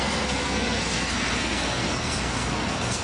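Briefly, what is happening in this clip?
Indonesian passenger trains passing at speed, the wheels running on the rails in a steady, loud rumble.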